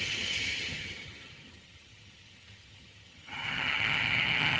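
A person breathing deeply and audibly: a soft breath in at the start, a pause of about two seconds, then a longer, louder breath out with a slight sigh that begins about three and a half seconds in, paced to the cat-cow movement.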